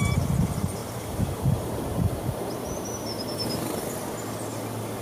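Diamond firetail gives one drawn-out, slightly rising whistle lasting nearly a second, followed by a few soft low bumps. A faint, high, falling whistle from another bird comes midway.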